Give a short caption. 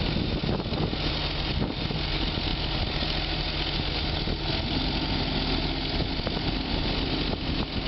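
Heavy diesel machinery running steadily.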